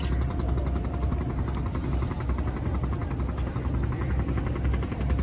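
An engine running steadily: a low, even rumble with a fast, regular beat and no change in speed.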